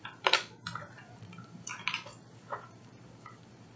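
Small clicks and rustles of acrylic diamond-painting pendant pieces being handled and pulled apart: a few short, light clacks about half a second in, at one second, around two seconds and near three seconds.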